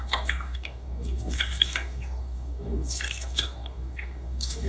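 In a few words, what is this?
glass bottle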